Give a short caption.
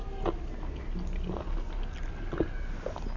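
Fingers mixing cooked rice with dal and raw mango pickle on a plate: soft squishing with a few light clicks, over a steady low hum.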